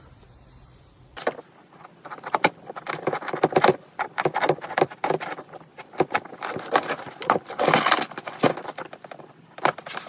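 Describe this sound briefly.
A pointed hand tool scratching and scoring a circle into a painted prop surface.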